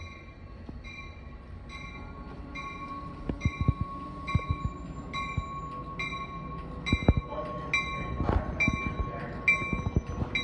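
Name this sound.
locomotive bell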